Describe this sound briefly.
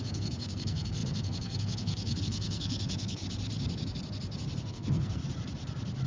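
Vine charcoal rubbing across drawing paper in rapid back-and-forth strokes: a faint, dry, scratchy hiss.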